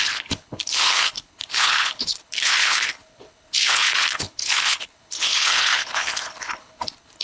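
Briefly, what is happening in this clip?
Hand pressing and squeezing crunchy slime packed with foam cubes and tiny foam beads.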